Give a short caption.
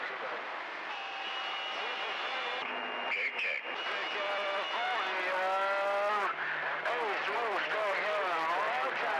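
CB radio receiver tuned to channel 28 picking up skip: a steady hiss of band noise with faint, garbled voices under it. Steady whistling tones from stations transmitting over one another come and go.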